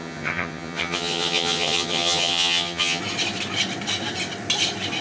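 Eggs sizzling in hot oil in a wok while a metal spatula scrapes and scrambles them against the pan in repeated sharp strokes; the sizzle sets in about a second in.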